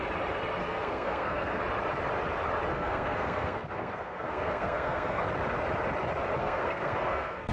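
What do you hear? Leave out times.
Steady vehicle driving noise, engine and road rumble as picked up by a dashcam, with indistinct voices.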